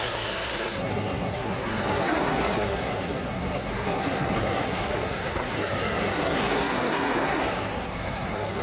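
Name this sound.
surf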